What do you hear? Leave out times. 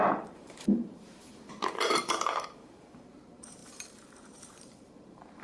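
Glass jars and tableware being handled.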